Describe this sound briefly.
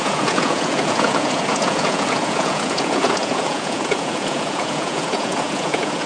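Heavy rain falling steadily on a tiled roof.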